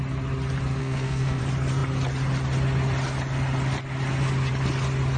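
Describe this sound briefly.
An engine running steadily: a constant low hum with overtones under an even rushing noise.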